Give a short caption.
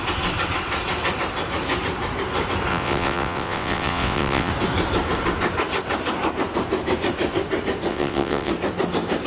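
LSWR T9 class 4-4-0 steam locomotive no. 30120 working hard with a passenger train, its exhaust beating in a rapid, even rhythm that becomes more distinct and slightly louder as it approaches.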